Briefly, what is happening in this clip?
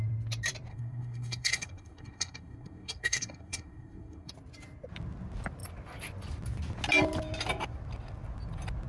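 Small metal parts clinking and tapping as brass fittings and a spark plug are threaded into a vintage engine's cast-iron cylinder heads and snugged with an open-end wrench.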